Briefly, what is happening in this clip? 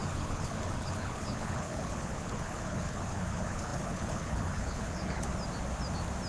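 Steady low wind rumble on the microphone over open lake ice.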